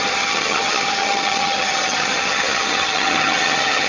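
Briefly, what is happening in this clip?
Narrow-gauge saddle-tank steam locomotive with steam escaping: a loud, steady hiss with a ringing tone in it and no exhaust beats.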